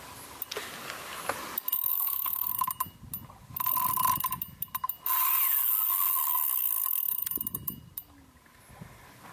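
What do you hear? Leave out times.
Spinning reel's drag buzzing in three bursts as a hooked tarpon takes line.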